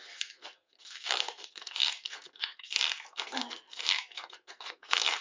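Clear plastic sleeve around a stack of large photo cards crinkling in irregular bursts as hands work it open.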